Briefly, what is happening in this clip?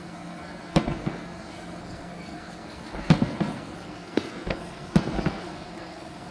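Fireworks display.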